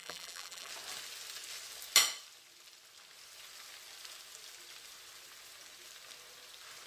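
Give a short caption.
Green broad beans and barley grits sizzling in olive oil in a frying pan as they are tipped in and stirred.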